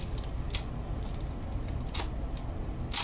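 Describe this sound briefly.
Trading cards being handled and flipped through by hand.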